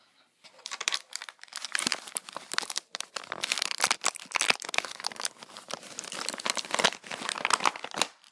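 Toy packaging crinkled and crumpled by hand, in quick irregular crackles that start about a second in.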